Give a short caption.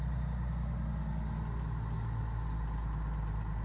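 1986 Ford LTL 9000's Caterpillar diesel engine heard from inside the cab, running steadily under load on the road.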